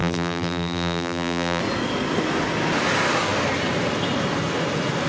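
Masala vadas deep-frying in a large kadai of oil: a steady sizzle of bubbling oil that swells about two and a half seconds in as the batch is stirred with a slotted ladle, with street traffic running underneath.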